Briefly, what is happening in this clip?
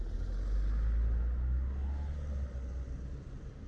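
A motor vehicle passing close by on the street.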